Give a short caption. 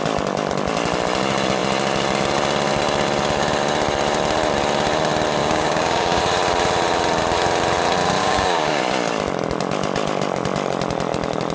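Ice Master gas ice auger's small two-stroke engine running steadily at idle.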